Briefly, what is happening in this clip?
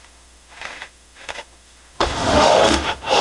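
Plastic toy packaging being handled: a doll worked out of its hard pink plastic shell, with repeated scraping and crinkling rustles.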